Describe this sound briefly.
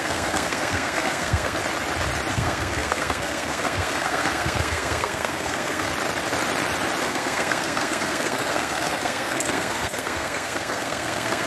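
Steady rain falling on wet ground and standing water, an even hiss throughout.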